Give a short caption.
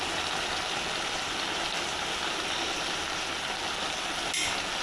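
Spinach and tomato sizzling steadily in a metal pan.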